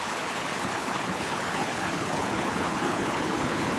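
A steady, even rushing noise with no breaks or distinct events.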